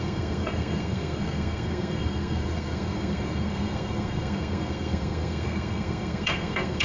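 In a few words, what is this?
kitchen noise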